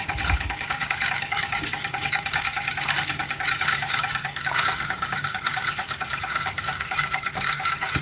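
Jensen #65EL toy live steam engine running under steam: a fast, even patter of soft ticks with a light hiss of exhaust steam.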